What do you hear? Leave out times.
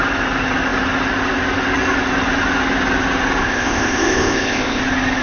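Scania G400 tractor unit's 400 bhp turbocharged Euro 5 diesel engine idling steadily.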